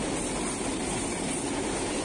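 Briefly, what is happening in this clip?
CNR series 3000 electric multiple-unit commuter train passing close alongside a station platform, its wheels running on the rails.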